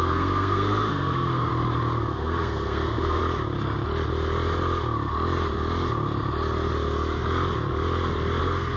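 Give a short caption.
Dirt bike engine running while being ridden along a trail, its note rising and falling with the throttle.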